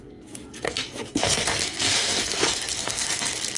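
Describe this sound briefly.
Packaging being opened by hand: a cardboard box, paper and plastic wrapping crinkling and rustling, with scattered sharp taps and clicks.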